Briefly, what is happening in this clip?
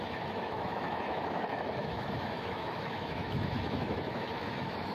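A Rajdhani Express running through a station at speed.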